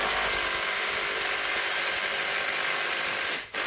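Cordless impact wrench hammering on a 32 mm socket, running the motorcycle's gearbox sprocket nut down tight. It runs steadily, breaks off briefly near the end, then starts again.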